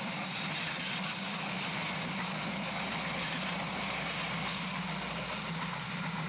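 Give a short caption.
Indonesian passenger train coaches rolling past close by on a curved track, with loud, steady wheel-on-rail running noise and a heavy rumble.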